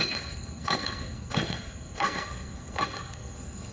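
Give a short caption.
A wooden baton striking the spine of a Glock field knife, driving its blade down into a tree stump.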